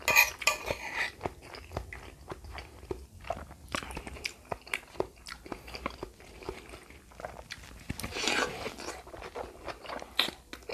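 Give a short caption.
Close-miked eating of lontong padang with gulai curry, rice vermicelli and egg.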